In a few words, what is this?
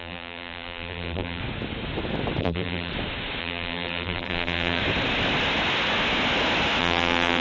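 train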